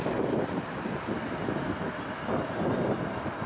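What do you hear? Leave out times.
Bombardier Flexity Outlook streetcar running along the street, mixed with passing car traffic and some wind on the microphone.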